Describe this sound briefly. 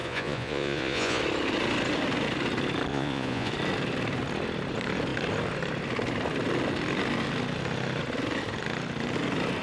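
Enduro motorcycle engine revving up and down through the gears while being ridden off-road, heard from a helmet-mounted camera.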